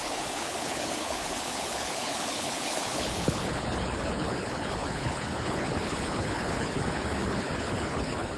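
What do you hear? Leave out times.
Fast, muddy floodwater rushing through streets: a steady noise of turbulent water.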